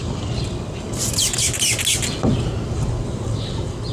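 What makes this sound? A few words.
spray bottle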